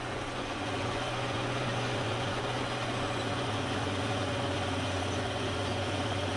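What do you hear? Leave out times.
Bulldozer's diesel engine running at high, steady revs while the blade pushes a load of clay.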